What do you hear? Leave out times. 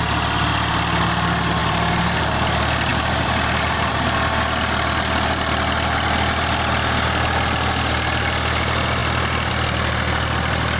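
Massey Ferguson 240 tractor's three-cylinder diesel engine running steadily under load while it drags a tine cultivator and plank leveller through a flooded paddy, with muddy water sloshing around the wheels.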